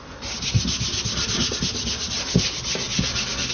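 A paper pattern being rubbed down by hand onto glued hardboard: quick, even back-and-forth rubbing strokes that start just under half a second in.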